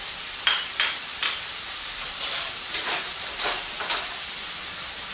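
Sprouted moth beans frying in oil in a non-stick wok, sizzling steadily. Over it come a handful of short clinks and scrapes as a spoon and spatula knock against the pan while the spices are stirred in.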